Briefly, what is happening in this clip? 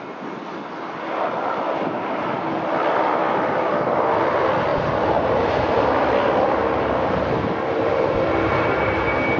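Airbus A330 twin jet engines powering up for takeoff.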